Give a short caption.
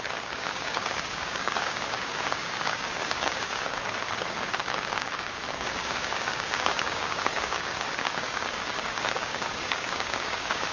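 Steady rain falling on a surface: a constant hiss of many small drop impacts, even in level throughout.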